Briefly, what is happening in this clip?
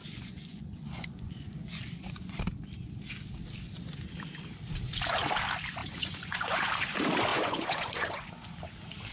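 Shallow water splashing and sloshing in several irregular bursts as bamboo crab traps are pushed down into the water and mud and set.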